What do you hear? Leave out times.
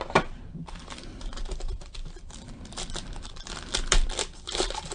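Foil wrapper of a 2020 Panini Diamond Kings baseball card pack being torn open and crinkled by gloved hands.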